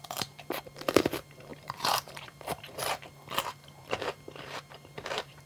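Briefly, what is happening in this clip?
Close-miked biting and chewing of a raw cucumber: crisp, wet crunching chews throughout.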